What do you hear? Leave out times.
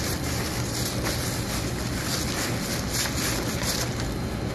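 Steady low rumble of background noise.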